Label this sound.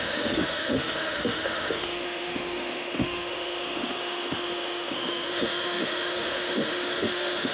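hand mixer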